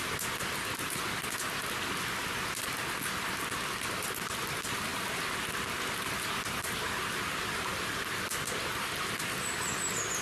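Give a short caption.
Wood campfire crackling, with irregular sharp pops and snaps over a steady hiss.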